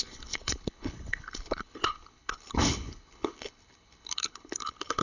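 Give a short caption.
Close-up mouth sounds: chewing, crunches and wet clicks made right against a wired earphone held at the lips, coming in irregular bursts with short pauses.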